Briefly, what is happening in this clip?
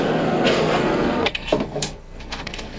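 Factory machinery running.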